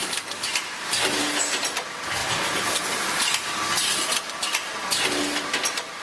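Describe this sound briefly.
Automatic vacuum brick-pack packaging machine running.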